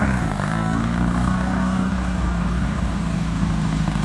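Volkswagen Baja Bug's engine, its revs falling back in the first half-second, then running at a steady pitch as the car pulls away.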